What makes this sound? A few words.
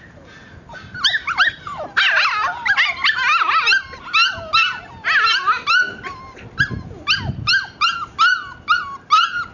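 puppy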